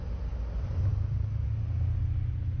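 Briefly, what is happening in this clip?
Motorcycle riding through traffic: a continuous low rumble of engine and wind on the microphone, with the pitch of the engine bands shifting as the speed changes.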